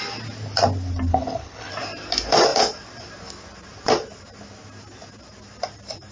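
Cat pawing at a small plastic hamster carrier: a handful of sharp clicks and knocks of paw and claws against the plastic case, the loudest pair about two seconds in, then a few faint ticks near the end.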